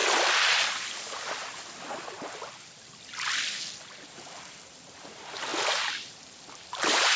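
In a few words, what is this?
ocean waves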